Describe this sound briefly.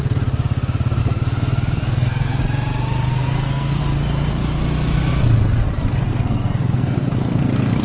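Motorcycle engine running while riding, heard close up from the rider's seat.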